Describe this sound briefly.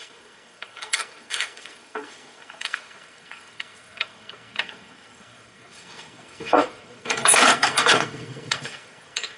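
Metal tools and small steel parts handled on a wooden workbench: scattered clinks and knocks.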